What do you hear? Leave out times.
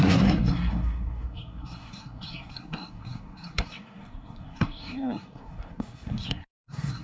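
Basketball thuds at scattered, irregular moments: a ball bouncing on a concrete driveway and striking the backboard and rim of a portable hoop.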